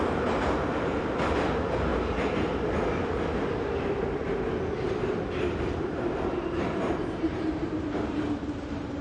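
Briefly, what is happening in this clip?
Em-501 metro car running, heard from inside the passenger saloon.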